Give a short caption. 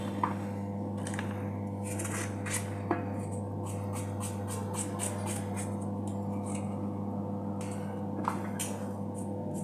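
Small kitchen knife cutting through a firm raw vegetable held in the hand: an irregular run of short, crisp cutting clicks over a steady low hum.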